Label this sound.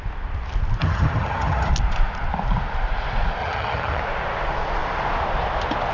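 wind noise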